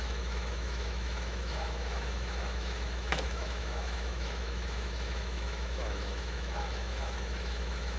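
Steady low background hum with faint, indistinct voices and a couple of light clicks.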